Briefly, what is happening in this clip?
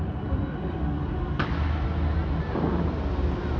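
Bellagio fountain show: water jets rushing and spraying across the lake.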